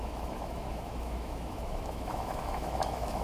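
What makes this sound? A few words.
boiling soup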